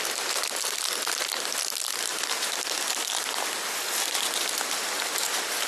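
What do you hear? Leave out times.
Plastic crinkling and rustling as a soft-plastic bait packet is pulled from a tackle bag and handled in rain gear.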